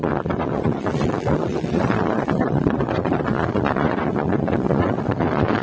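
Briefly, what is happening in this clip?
Strong wind buffeting the microphone over rough sea, with waves breaking against a seawall and surf washing onto a rocky shore.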